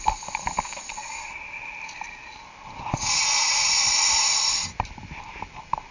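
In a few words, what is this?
diving gear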